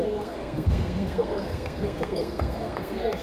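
Table tennis rally: a run of sharp clicks as the ball strikes bats and table, starting about half a second in. Two low thumps stand out, the louder one just after the clicks begin. The chatter of a busy hall runs underneath.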